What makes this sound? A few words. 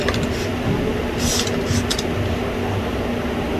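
laptop keyboard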